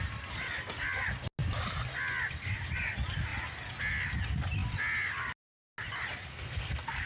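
Crows cawing again and again, short harsh calls at an uneven pace, over a few soft low thumps. The sound cuts out briefly twice.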